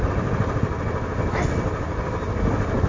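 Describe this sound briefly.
Motorcycle being ridden along a road, heard from the rider's seat: a steady low rumble of engine and road noise.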